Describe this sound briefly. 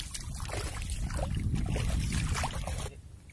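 Shallow seawater splashing and trickling as a person wades and dips a hand into it, with scattered small clicks and knocks.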